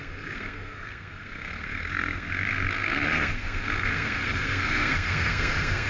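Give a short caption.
Honda CRF450 motocross bike's single-cylinder four-stroke engine revving up and down as it is ridden round a dirt track, heard from onboard.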